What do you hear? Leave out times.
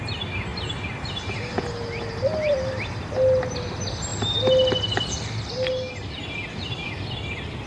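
Birdsong: a low five-note call.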